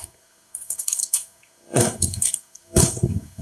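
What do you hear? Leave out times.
Clicks and light knocks of a small die-cast toy monster truck being turned over in the hands.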